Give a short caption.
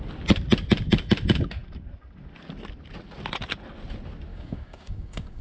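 Gas blowback airsoft pistols firing quick strings of shots.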